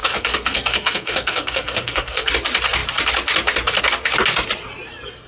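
Tarot cards being shuffled by hand: a fast, even run of card-edge clicks, about ten a second, that stops a little under four and a half seconds in.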